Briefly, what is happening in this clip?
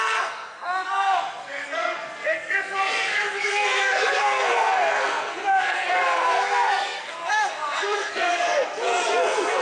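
Spectators and coaches in a gymnasium shouting over one another, many voices yelling at once throughout.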